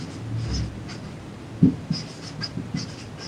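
Dry-erase marker writing on a whiteboard: a run of short, faint squeaks as the letters are drawn stroke by stroke.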